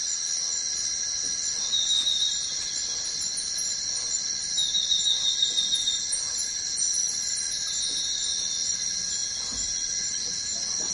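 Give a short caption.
Tropical rainforest insect chorus.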